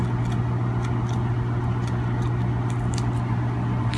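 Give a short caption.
A steady low hum throughout, with faint scattered small ticks and clicks as a skinning knife cuts the membrane of a wolf foot's hide.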